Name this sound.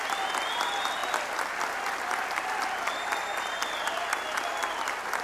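audience applause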